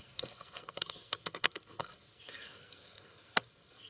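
Footsteps on a dry, leaf- and twig-littered forest floor: a run of irregular crunches and clicks, with one sharper knock near the end.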